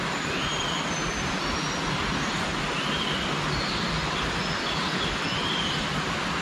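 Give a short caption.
Forest ambience.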